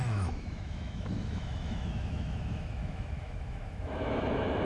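The electric motor and propeller of an E-flite Opterra flying wing wind down and cut out in the first half second, the throttle being pulled off. Then only the rush of wind is heard as the plane glides, and the rush grows louder about four seconds in.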